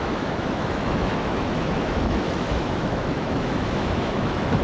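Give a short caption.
Whitewater rapids rushing loudly around a kayak.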